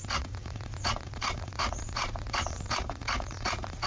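Raymarine ST1000 tillerpilot's drive motor and pushrod mechanism working to apply a minus-10-degree course change. It makes an even run of short mechanical ticks, about four or five a second, with faint creaks.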